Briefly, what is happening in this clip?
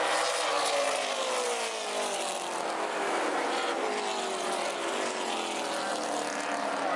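Late model stock cars' V8 engines running at racing speed around a short oval track.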